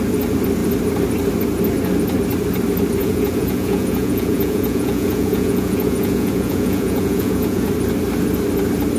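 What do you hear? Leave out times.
Tractor-powered wheat thresher running steadily at working speed while threshing, its drive and threshing drum making a loud, even mechanical din with a low rhythmic pulsing.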